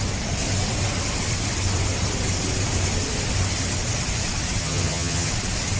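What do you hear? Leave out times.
Steady hiss with a low hum underneath: even background noise, with no distinct event standing out.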